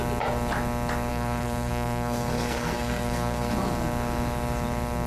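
Steady electrical mains hum from the sound system, with a knock from equipment being handled about half a second in and two fainter clicks just after.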